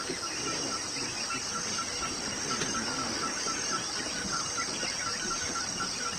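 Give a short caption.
A steady, high-pitched chorus of insects in tropical forest, running without a break.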